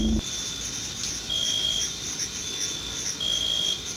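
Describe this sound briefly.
A beetle's wings buzzing close to the microphone in flight.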